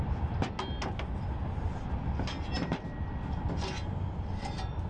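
Flat steel fire pit panels clinking and scraping against each other as a tab is worked into a slotted panel: irregular sharp metallic clinks over a steady low rumble.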